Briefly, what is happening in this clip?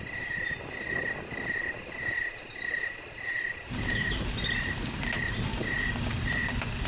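Outdoor ambience.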